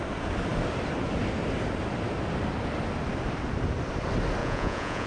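Sea surf breaking and washing over the rocks of a jetty, a steady loud rush, with wind buffeting the microphone.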